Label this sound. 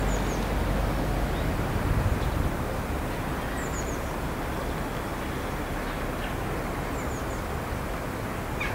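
ambient noise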